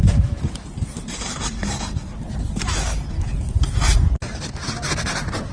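A plastic toy shovel scraping and scooping into sand, several separate scrapes.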